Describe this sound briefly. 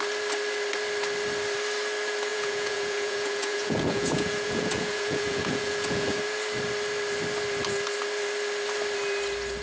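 Cardboard cases of frozen açaí being handled and stacked into a food truck at a loading dock.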